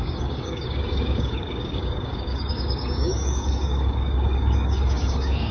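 Outdoor ambience with wind rumbling on the microphone, a steady high-pitched trill throughout, and a thin bird call rising in pitch about two and a half seconds in.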